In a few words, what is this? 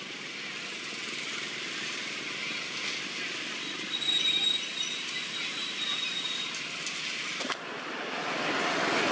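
ambient noise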